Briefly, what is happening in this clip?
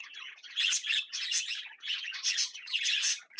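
Budgerigars chattering and warbling.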